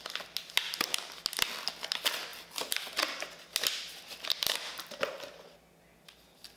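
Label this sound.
plastic packaging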